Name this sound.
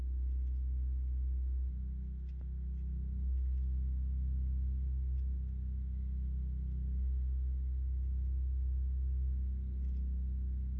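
boat engine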